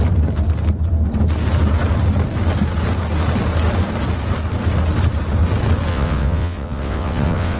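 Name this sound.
rain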